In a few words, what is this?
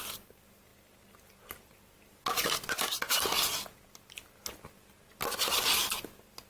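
spoon scraping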